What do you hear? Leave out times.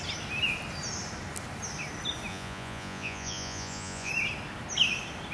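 Songbirds chirping again and again over the steady rush of flowing stream water.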